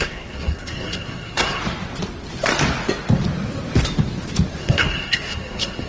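Badminton rally: sharp, irregular cracks of rackets striking the shuttlecock, with shoe squeaks and footfalls on the court between shots.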